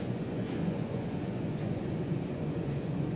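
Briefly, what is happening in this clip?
Metro train in the station: after a few clicks.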